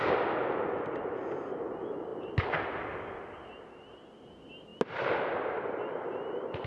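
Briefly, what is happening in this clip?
A 22-shot consumer firework cake, the Brothers Pyrotechnics 'I Love Fireworks', firing a volley of aerial shells.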